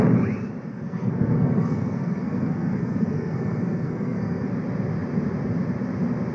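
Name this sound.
jet engine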